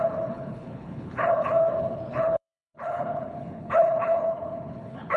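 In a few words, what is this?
dog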